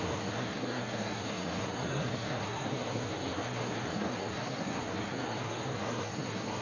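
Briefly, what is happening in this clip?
Steady, loud rushing of a muddy river in full flood, a fast torrent carrying masses of cut logs.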